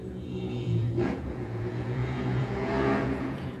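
A motor vehicle's engine hum, growing louder to a peak about three seconds in and then easing off.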